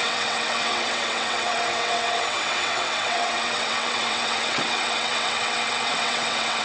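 1500-watt heat gun blowing steadily on a lithium battery cell, with one faint click about four and a half seconds in.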